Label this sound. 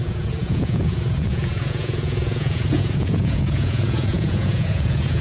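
vehicle engine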